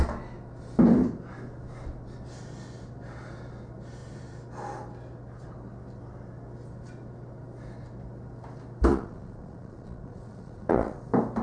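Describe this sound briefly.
Scattered, irregular wooden knocks and clunks of a crutch and broom being handled and set down on a hardwood floor while someone hops on one leg and sweeps, over a steady low hum.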